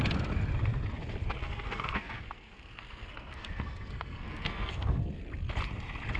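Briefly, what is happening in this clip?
Mountain bike running fast down a dirt trail, heard through a body-worn action camera: steady wind buffeting on the microphone over tyre noise on dirt and gravel, with frequent rattling clicks and knocks from the bike.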